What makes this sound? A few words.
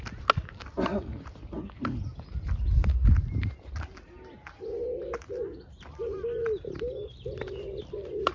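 pigeon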